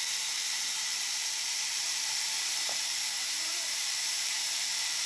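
Large vertical band saw running and cutting through mango wood, a steady high hiss.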